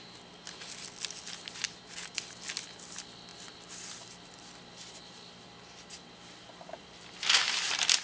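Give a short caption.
Parchment paper crinkling and rustling as raw cookie dough is lifted with a metal spatula and set down on a parchment-lined baking tray. Light scrapes and ticks come first.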